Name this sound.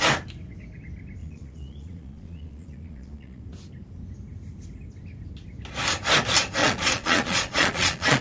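hand saw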